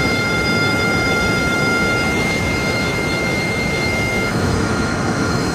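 F-35 fighter jet engines running at taxi power: a steady rush with several high steady whine tones over it. About four and a half seconds in, the whine tones drop out and a slightly quieter steady rush carries on.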